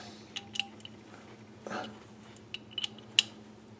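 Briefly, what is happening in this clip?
Light metal clicks and clinks with a few short scraping swishes, scattered irregularly: a 1/4 inch reamer being handled and fitted into a keyed drill chuck by hand. A faint steady low hum runs underneath.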